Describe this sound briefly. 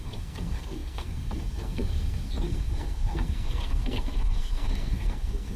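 Water lapping and splashing against a small fishing boat's hull, with a low wind rumble and scattered small knocks and clicks of gear in the boat.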